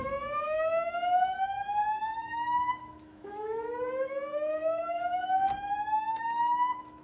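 Wheelock speaker strobes on a Notifier NFS2-640 voice-evacuation system sounding the slow whoop alarm tone: two long rising sweeps, each climbing for about three and a half seconds. A sharp click comes right at the start.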